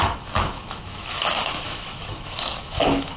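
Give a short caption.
Bubble wrap and packing tape being cut and pulled open with a small blade: irregular crinkling and rustling, with sharp clicks and crackles now and then.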